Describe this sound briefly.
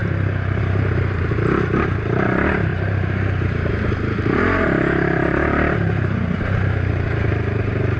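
Honda 450EX sport quad's engine running as it is ridden hard along a dirt trail, the engine note rising and falling with throttle throughout. Clattering and knocking from the machine over bumps runs alongside it.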